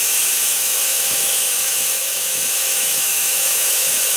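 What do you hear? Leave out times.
Ameribrade belt grinder running while a forged O-1 tool steel cleaver blade is ground against its abrasive belt: a steady high grinding hiss over the motor's hum.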